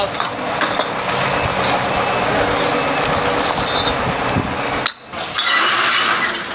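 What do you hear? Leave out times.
Paving work: an engine running steadily under scattered clicks and knocks of concrete interlock paving blocks being set and stacked, with workers' voices in the background.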